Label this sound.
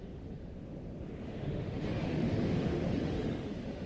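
ocean waves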